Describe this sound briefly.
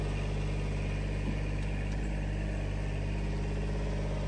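Kubota L2501 compact tractor's three-cylinder diesel engine running steadily.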